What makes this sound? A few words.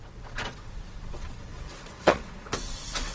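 AC line coupling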